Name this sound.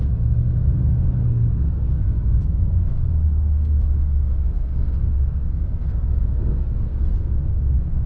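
bus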